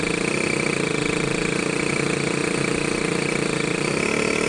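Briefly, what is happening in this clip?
Miniature two-cylinder four-stroke model engine fitted with a blow-through centrifugal supercharger, running.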